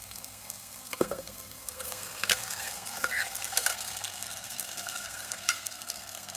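Tomato-onion masala sizzling in oil in a metal pot as cooked moong dal is added and stirred in. There are several sharp clicks of a steel spoon against the pot.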